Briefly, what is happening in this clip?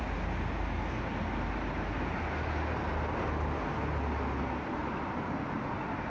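Stadtbahn light-rail train running in an underground station tunnel.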